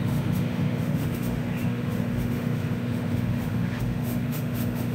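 Pencil scratching lightly on paper in short, irregular sketching strokes.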